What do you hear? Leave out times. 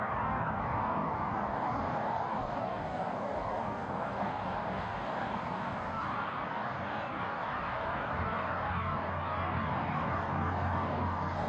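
Jet airliner engines running with a steady rushing noise.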